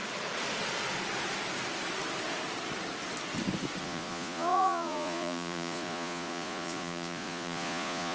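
Heavy rain pouring steadily onto a waterlogged yard, an even hiss. About five seconds in, a brief wavering voice-like call rises over the rain.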